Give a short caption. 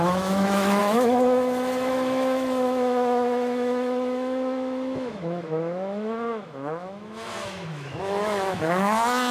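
Rally cars driving flat out one after another, their engines revving high, the pitch climbing and dropping again and again through gear changes and lifts.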